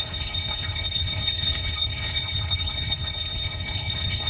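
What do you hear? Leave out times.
A level-crossing warning signal ringing steadily with high tones.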